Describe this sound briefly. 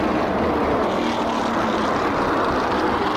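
A pack of NASCAR Modified race cars running at speed. Their V8 engines make a steady din, with engine notes that bend up and down as the cars go by.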